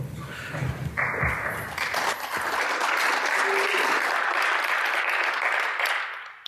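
Audience applause that starts about half a second in, swells, and dies away near the end.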